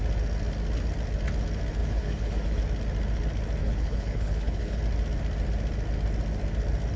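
Steady, unchanging low engine rumble with an even hum.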